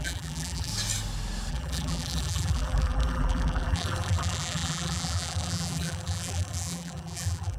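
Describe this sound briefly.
Pointed steel trowel scraping and tapping on wet cement mortar in short, irregular strokes.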